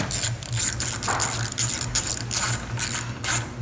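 Hand ratchet clicking in irregular runs as a terminal nut is tightened, fastening wiring to the vehicle's bus bar. Faint steady low hum underneath.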